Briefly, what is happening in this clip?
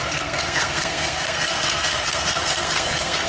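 WDM-3A diesel locomotive hauling a passenger train as it approaches, its engine and wheels getting steadily louder.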